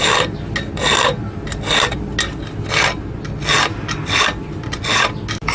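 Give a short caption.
Hand file scraping across a steel knife blank made from plow parts: two single strokes early.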